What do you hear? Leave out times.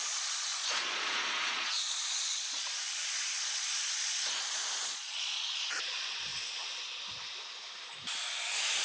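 Laifen Swift hair dryer blowing air through hair wound on a round brush: a steady rushing hiss whose tone changes now and then.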